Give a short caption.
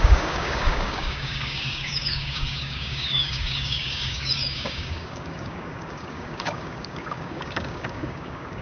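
Canoe being paddled on a river.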